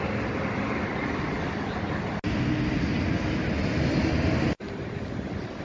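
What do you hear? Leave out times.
Steady city traffic noise, a continuous hum of passing vehicles, with the background breaking off abruptly a few times.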